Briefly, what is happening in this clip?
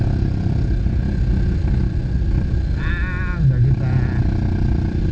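Motorcycle engine running as the bike rides along at low speed, with a steady low rumble of engine and wind.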